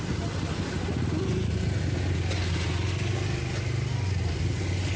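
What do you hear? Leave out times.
Motor scooter traffic on a busy street: a steady low engine hum from motorbikes passing close by.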